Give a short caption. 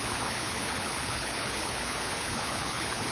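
Steady rushing of a waterfall pouring into a pool.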